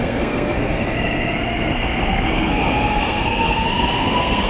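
JR West 683 series electric limited express pulling away from a stop. Its traction motors whine in several tones that rise steadily in pitch as it gathers speed, over a low rumble.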